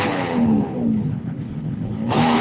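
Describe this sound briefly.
Motorcycle engines revving as they pass, their pitch bending up and down.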